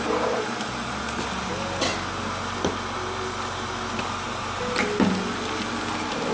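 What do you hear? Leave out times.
Handling clicks and metal clunks at a countertop can seamer as a can is set on its base plate and the lever is pulled to lift it into the seaming head: scattered sharp knocks.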